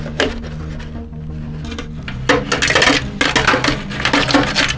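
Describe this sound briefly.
Wet gravelly concrete being packed by a gloved hand into a tin can.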